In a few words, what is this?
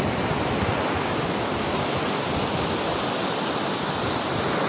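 ocean waves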